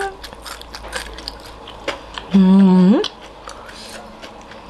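A woman's wordless 'mmm' sounds of enjoyment while eating: one held hum ends just after the start, another low hum about halfway through slides upward in pitch, and a short one comes at the end. Small mouth clicks and smacks of chewing sound between them.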